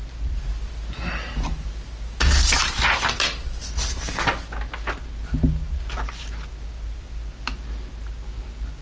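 Close handling noise: a burst of knocks, clicks and rustling starting about two and a half seconds in and lasting about two seconds, the sharpest knocks at its start and about a second later, then a few scattered faint clicks.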